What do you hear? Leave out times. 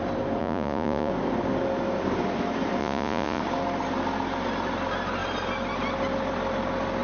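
Arriva Trains Wales Class 175 diesel multiple unit's engines running steadily beside the platform.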